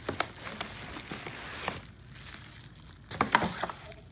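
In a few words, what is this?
bubble wrap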